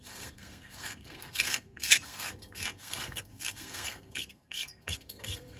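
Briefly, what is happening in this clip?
Hand tools scraping and rubbing at the mortar joints between the stones of a rubble stone wall, in quick repeated scratchy strokes with short pauses.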